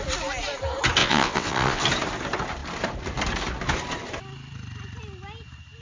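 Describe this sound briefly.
Crash and clatter of a giant Connect Four yard game toppling, with plastic discs and wooden blocks knocking together, amid voices.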